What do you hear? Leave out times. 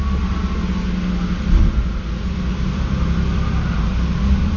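Ford Focus RS Mk3's turbocharged 2.3-litre four-cylinder engine running steadily at idle, heard from inside the cabin as a low rumble.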